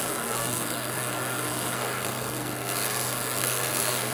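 Electric arc welding: the arc hisses and crackles steadily over a low, even hum.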